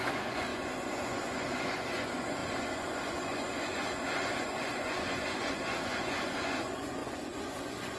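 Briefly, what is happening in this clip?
Handheld butane canister torch burning steadily against a steel motorcycle frame, heating the tube.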